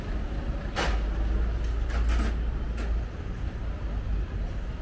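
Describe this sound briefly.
Town street noise.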